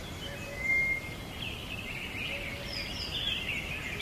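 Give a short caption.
Birds calling in short, repeated chirping and warbling phrases over a steady background hiss.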